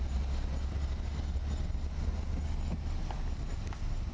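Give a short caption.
Steam locomotive moving away along the track, heard as a steady, heavy low rumble with a few faint clicks.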